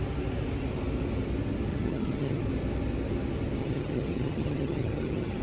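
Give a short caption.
Helicopter engine and rotor running steadily, heard from inside the cabin in flight: an unchanging loud drone with several low, steady hums.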